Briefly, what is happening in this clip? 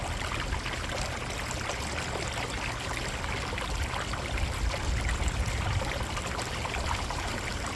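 Water trickling steadily at a koi pond.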